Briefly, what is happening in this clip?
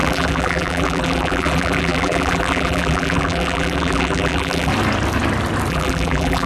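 Hot water sizzling and bubbling in a hot non-stick skillet of toasted tube pasta and mince sauce, the hiss slowly dying down as the liquid settles to a simmer. A spoon stirs the pasta and knocks against the pan now and then.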